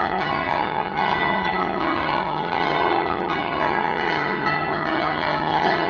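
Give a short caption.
Church tower bells change ringing: a full ring of bells struck one after another in continuous rows, each row stepping down in pitch, with the tones overlapping and ringing on.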